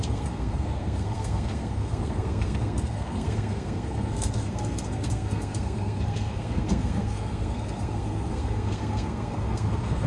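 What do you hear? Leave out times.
Interior running noise of an SMRT Kawasaki C151 metro train cruising between stations: a steady low rumble of wheels on rail under a faint steady whine. There are a few light clicks or rattles along the way.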